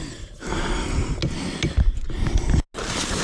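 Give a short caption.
Handling noise: irregular rustling and scraping of a landing net and gear, with a few sharp clicks.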